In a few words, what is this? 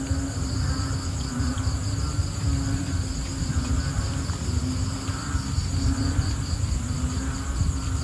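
frog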